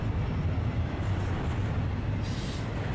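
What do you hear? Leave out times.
Double-stack intermodal container train rolling past, with a steady rumble of steel wheels on rail.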